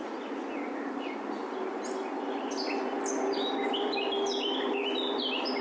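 A Sylvia warbler singing: a fast, warbling phrase of short high notes that begins about a third of the way in and grows louder toward the end, over a steady low background hum.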